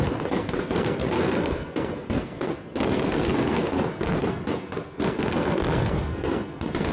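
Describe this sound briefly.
Aerial firework shells bursting. A few separate bangs come first.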